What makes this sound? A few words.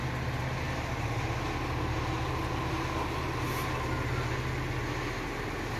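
truck engine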